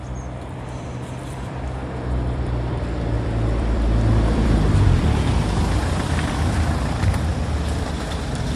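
A motor vehicle driving past on the street: engine rumble and tyre noise swell to their loudest about halfway through, then ease off.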